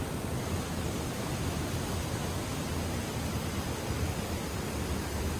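Mountain creek water rushing and splashing over rocks and fallen logs in small cascades: a steady, even rush of water.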